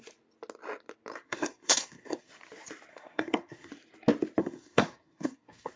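A hinged cardboard trading-card box being handled and its lid opened, with irregular taps, clicks and rustles of cardboard and cards.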